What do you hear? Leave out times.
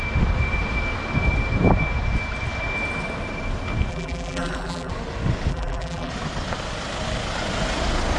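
A heavy vehicle's engine rumbling close by in street traffic.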